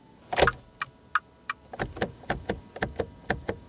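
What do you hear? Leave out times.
A run of sharp clicks and knocks at an uneven pace.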